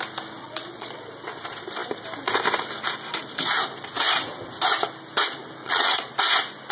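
Knife blade slicing into the edge of a thin paperboard carton: faint handling clicks, then from about halfway a run of about seven short scraping cuts, roughly two a second, shaving the paperboard into a curl.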